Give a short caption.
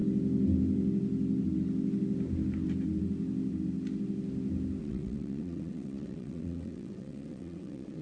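A gong rings and slowly fades, several low tones sounding together as one long, dying resonance.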